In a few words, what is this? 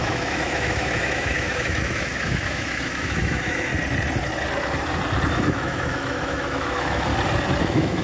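truck engine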